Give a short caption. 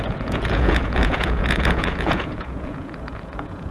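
Loaded touring bicycle being ridden.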